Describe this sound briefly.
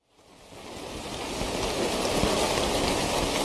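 Steady, dense rain hiss with no pauses in the rainfall itself.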